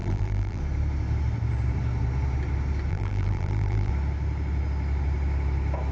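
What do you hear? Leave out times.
BEIYI excavator-mounted hydraulic vibratory pile hammer running on a Hitachi excavator, vibrating a steel pile into the ground: a loud, steady low hum over the excavator's diesel engine under load.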